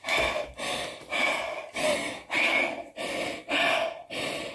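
A woman out of breath from a hard bodyweight workout, breathing heavily in quick, even breaths, a little under two a second.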